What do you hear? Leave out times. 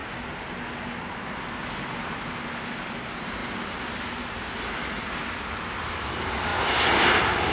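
Jet airliner engines at a runway.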